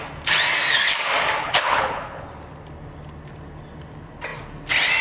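Cordless drill driving self-tapping screws into galvanized steel studs, run in two bursts of about a second each. Each burst carries a high motor whine that dips in pitch as the screw bites into the steel.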